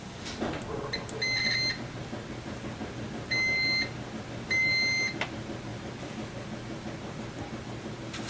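Multimeter beeping three times in continuity test as its probes touch the sprayer pump's connector pins: each beep a short steady tone of about half a second, showing a closed circuit. Light clicks of the probes between beeps, and a sharper clatter near the end.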